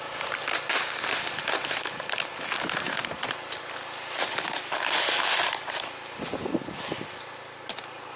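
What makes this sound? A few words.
fertilizer sack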